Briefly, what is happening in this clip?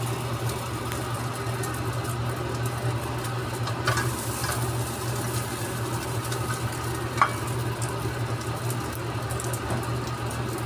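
Rice frying and sizzling steadily in a nonstick wok on a gas stove, with a steady low hum underneath and a few scattered clicks and knocks from utensils against the pan.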